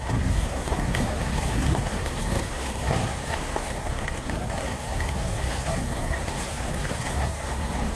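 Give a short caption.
Fat-tyre mountain bike riding over a dry, leaf-covered dirt trail, heard through a camera mounted on the handlebars: a continuous rumble of tyres rolling over leaves and dirt, with scattered knocks and rattles from bumps in the trail.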